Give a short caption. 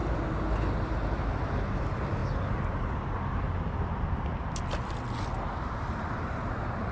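Steady road traffic rumble with engine hum from passing vehicles, plus a few light clicks scattered through.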